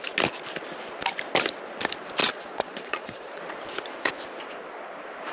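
Pieces of split firewood knocking together as they are picked up into an armload: a run of irregular sharp wooden clacks that stops about four and a half seconds in.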